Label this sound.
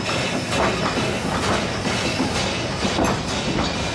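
steam train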